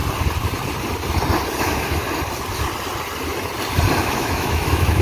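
Small waves washing and foaming over a rocky shoreline, with wind buffeting the microphone as a fluctuating low rumble.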